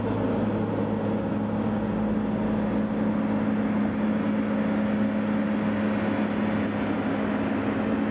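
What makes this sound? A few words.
motor grader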